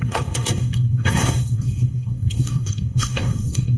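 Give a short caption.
Hands handling a round film-can CD tin and its contents.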